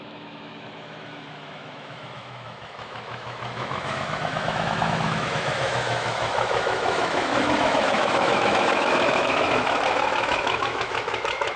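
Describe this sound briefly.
A 1975 Dodge Big Horn truck's Cummins KTA600 diesel engine approaching.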